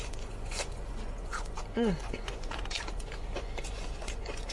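Close-up chewing of battered fried fish, with wet mouth clicks and small crunches throughout and a short falling "mm" about two seconds in, over a steady low hum.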